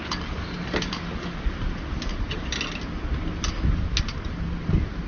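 Scattered metal clinks and knocks, with a couple of heavier thuds, as the self-steering windvane's pendulum unit is handled and fitted onto its transom bracket, against a low steady rumble.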